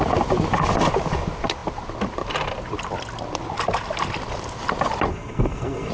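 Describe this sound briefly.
Irregular knocks and clatter of gear on a fishing boat, with water splashing, as a hooked fish is brought alongside and scooped with a landing net.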